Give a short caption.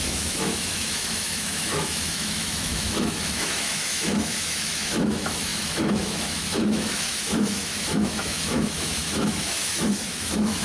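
Steam locomotive pulling away with a train: a steady hiss of steam.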